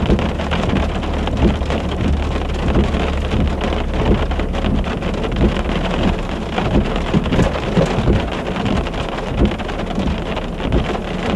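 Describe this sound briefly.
Rain falling on a vehicle: a steady hiss with a low wind rumble and frequent sharper drop hits.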